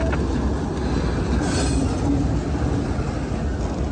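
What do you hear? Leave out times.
Double-stack intermodal well cars rolling past: a steady rumble of steel wheels on rail.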